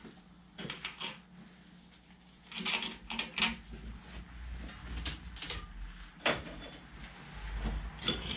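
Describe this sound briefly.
Metal hand tools and engine parts clinking and clattering.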